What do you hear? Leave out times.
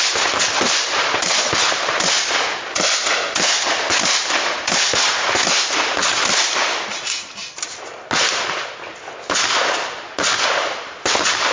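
Benelli Supernova pump-action shotgun firing a long, fast string of loud shots during a competition stage run.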